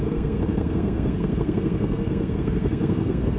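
Motorcycle engines idling at a standstill: a loud, steady engine rumble.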